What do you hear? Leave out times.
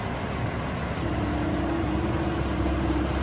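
Mack concrete mixer truck's diesel engine running as the truck moves slowly: a steady low rumble.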